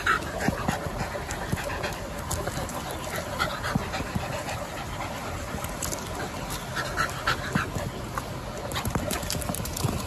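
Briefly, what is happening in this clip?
Shiba Inu dogs whimpering and panting.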